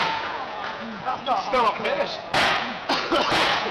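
Folding chair slamming into a wrestler: three loud hits, one at the start and two about a second apart near the end. Crowd shouting in between.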